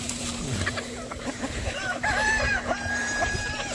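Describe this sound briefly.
A free-ranging flock of chickens clucking and calling in short scattered bursts.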